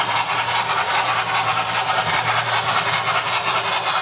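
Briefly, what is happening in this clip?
Model train running along the layout's track close by: a steady rolling hiss of wheels on rail, with a low hum underneath.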